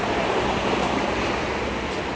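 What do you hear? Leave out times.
Steady wash of road traffic noise from the street alongside.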